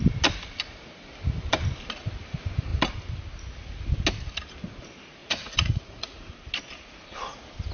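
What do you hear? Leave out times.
A pick digging into wet clay around a bogged-down 4x4's front wheel to free it.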